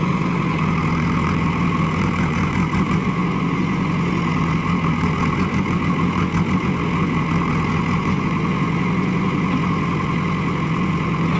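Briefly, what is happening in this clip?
JCB backhoe loader's diesel engine running steadily while the backhoe arm works at a tree's base, its note shifting slightly up and down with the load.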